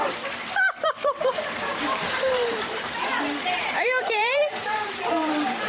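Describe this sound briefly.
Water splashing and churning as a man thrashes through a swimming pool after plunging in.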